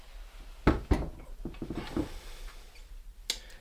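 Handling knocks and clatter as a Sailrite sewing machine is hooked to a hand-held luggage scale and weighed: two sharp knocks about a second in, softer rattles after, and a single click near the end.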